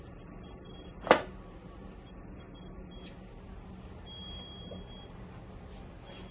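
Laundry being handled and loaded into a top-loading washing machine, with one sharp knock about a second in. A faint high tone sounds for about a second every two seconds.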